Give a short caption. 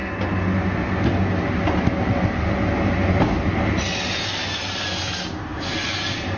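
Log segment saw running steadily and cross-cutting a raw wood log into short segments.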